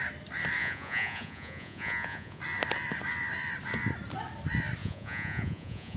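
A crow cawing over and over, about ten caws in a row that stop about five seconds in, with a few soft knocks of bricks being set into mortar underneath.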